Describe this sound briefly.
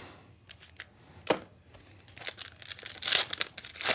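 Trading-card pack wrappers tearing and crinkling as basketball card packs are opened, with scattered light clicks and taps from handling.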